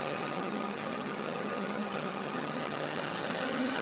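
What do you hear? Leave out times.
Steady rumble and hiss of a train standing or moving in a large railway station train shed.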